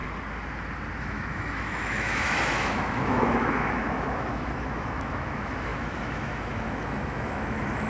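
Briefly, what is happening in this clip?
Steady low rumble of a Dalian CKD8H diesel locomotive heading a passenger train that approaches slowly in the distance.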